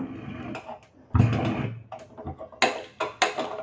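Kitchen cookware being handled: a short scraping rush about one and a half seconds in, then a few sharp clicks and knocks of steel bowls and pans being moved and set down.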